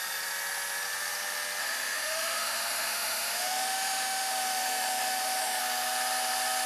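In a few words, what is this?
electric drill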